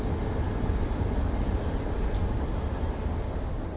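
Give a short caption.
Freight train tank cars and covered hoppers rolling past, wheels clicking and clattering over the rail joints.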